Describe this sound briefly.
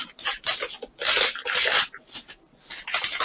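Origami paper rustling and crinkling as hands fold and crease a many-layered paper model, in irregular bursts with brief silent gaps between them.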